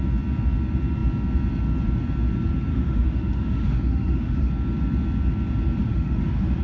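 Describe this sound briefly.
Boeing 737-800's CFM56-7B turbofan engines at takeoff thrust, heard from the cabin over the wing: a steady engine roar with several steady high whining tones above it, as the jet rolls down the runway, lifts off and climbs.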